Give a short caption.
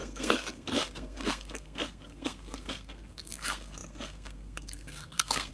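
Thin, crispy snack chips bitten and chewed close to the microphone.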